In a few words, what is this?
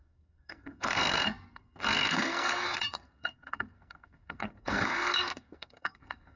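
impact wrench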